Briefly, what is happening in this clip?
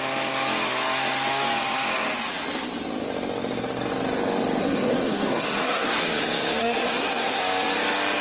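Stihl HS45 hedge trimmer's two-stroke engine running at high throttle while cutting a hedge, its pitch dipping and climbing back several times as the throttle is eased off and reopened. It is running well with its ignition coil reinstalled and its air gap set.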